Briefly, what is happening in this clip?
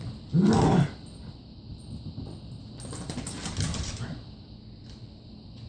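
Dogs playing: short play vocalisations.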